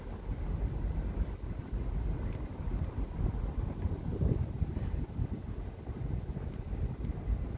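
Wind buffeting the microphone: a low, fluctuating rumble.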